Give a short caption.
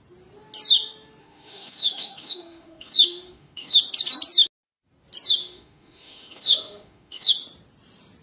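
Juvenile white-eye (pleci) begging calls, the young calling for their parents, used as a bird-trapping lure.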